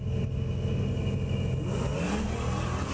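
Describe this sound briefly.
Car engine heard from inside the cab while driving, running and revving with many knocks and jolts.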